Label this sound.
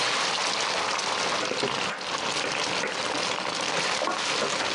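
wok frying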